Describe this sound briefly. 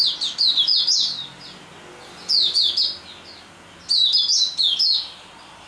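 White-eye (mata puteh) singing.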